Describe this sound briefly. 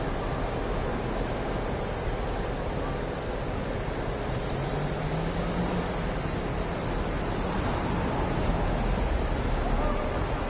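Steady city street noise.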